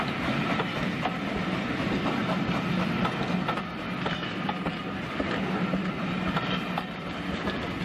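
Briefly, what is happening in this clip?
Passenger coaches of a heritage train rolling past close by on the track, wheels rumbling steadily with repeated clicks over the rail joints as the train pulls away.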